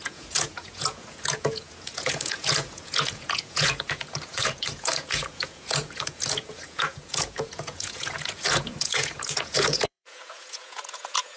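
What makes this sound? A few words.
slime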